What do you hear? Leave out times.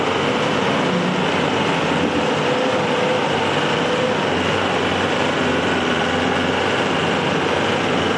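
A motor running steadily under heavy load at a near-constant, slightly wavering pitch.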